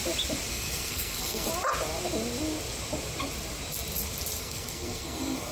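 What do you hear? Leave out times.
Free-range chickens.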